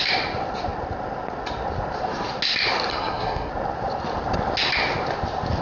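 Dog-training clicker clicking three times, about two seconds apart, each a quick double click. It is used as a marker in clicker (shaping) training of a dog learning to put her paws on a skateboard.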